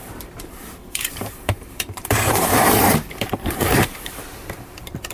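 Cardboard box being handled: scraping and rustling of cardboard with a few light clicks and knocks, the longest scrape about halfway through.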